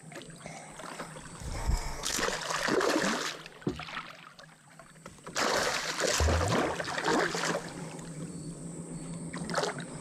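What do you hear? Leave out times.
Irregular water splashes and knocks around a small boat on a river, coming in uneven clusters with short quiet gaps, over a faint steady high whine.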